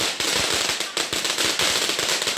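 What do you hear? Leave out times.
Ground fountain firework spraying sparks: a loud, dense crackle of many small pops over a steady hiss.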